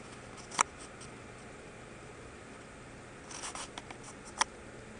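Camera handling noise while the shot is re-framed and focused: a sharp click about half a second in, a cluster of light clicks and rubbing near the middle, and another click about a second later, over a low steady hum.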